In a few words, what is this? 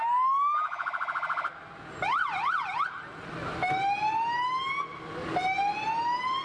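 siren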